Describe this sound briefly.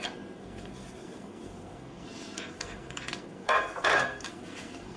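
Metal lathe chuck parts being handled and fitted.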